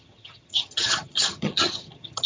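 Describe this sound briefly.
Close-miked eating by hand: chewing with wet mouth and lip smacks, a dense, irregular string of sharp clicks, as mouthfuls of white rice, stir-fried yellow mustard greens and crisp fried fish are eaten.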